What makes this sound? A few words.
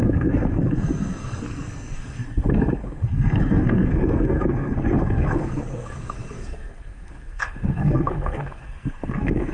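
water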